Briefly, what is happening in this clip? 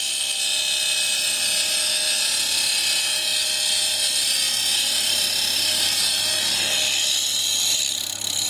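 Wood lathe running while a gouge cuts the spinning wooden box blank, a steady hiss of shavings over the motor's hum.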